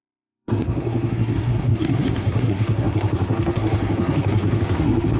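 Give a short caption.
Suzuki Raider motorcycle engine running while being ridden.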